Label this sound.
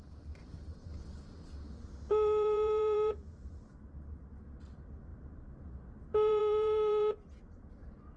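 intercom tone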